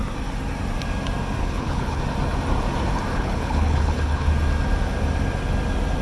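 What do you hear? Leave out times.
Audi RS3's turbocharged 2.5-litre five-cylinder engine idling steadily.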